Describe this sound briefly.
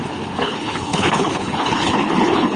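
Komatsu PC200 hydraulic excavator's diesel engine running under load as the bucket digs and moves broken rock in shallow water, with frequent knocks and clatter of stones.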